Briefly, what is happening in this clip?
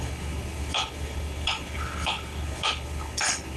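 Kitchen knife slicing through firm raw vegetable and knocking on a wooden cutting board, about eight sharp chops at an uneven pace, over a faint low hum.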